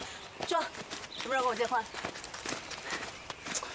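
A woman's voice in a few short, wavering vocal sounds rather than full sentences, over faint, scattered light footsteps.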